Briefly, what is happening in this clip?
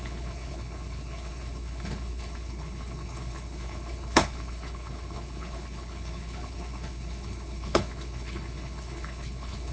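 A pot of spicy red chicken stew bubbling steadily on the stove, over a constant low hum.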